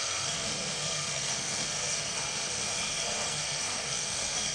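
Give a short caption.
CNC router's spindle motor running with a steady high whine while its bit cuts a groove into a board, over a constant cutting noise.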